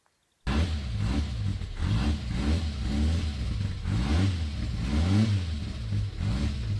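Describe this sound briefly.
Reliant 750cc engine of a small open sports racer, revving hard and rising and falling in pitch as the car accelerates and slows.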